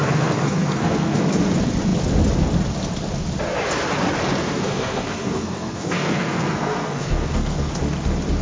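Thunderstorm: steady heavy rain with thunder, a crack at the very start and fresh swells of thunder about three and a half and six seconds in. A deep, pulsing rumble comes in near the end.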